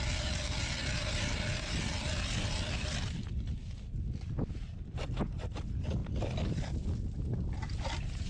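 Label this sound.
footsteps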